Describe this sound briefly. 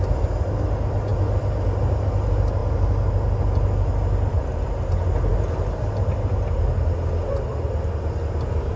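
Semi truck heard from inside its cab while driving: a steady low engine and road drone that holds level throughout.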